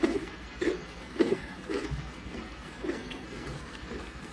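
Steady rain with a rhythmic crunching over it, about two crunches a second.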